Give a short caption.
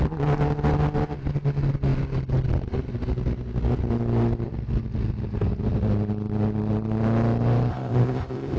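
Sport motorcycle fitted with an Austin Racing aftermarket exhaust, heard from the rider's seat while riding, its revs rising and falling through the gears.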